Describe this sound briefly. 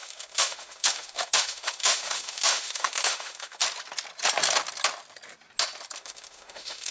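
A hammer repeatedly striking a Martec Rota Breeze box fan, cracking its plastic case and grille, with stretches of clattering between blows.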